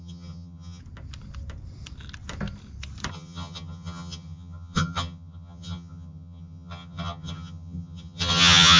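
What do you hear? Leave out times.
Power drill run in three bursts.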